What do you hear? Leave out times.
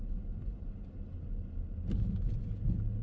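A car driving on city streets: steady low road rumble and engine hum.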